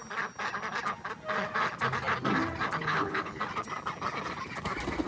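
A flock of domestic ducks quacking, with geese honking among them: many rapid calls overlapping throughout.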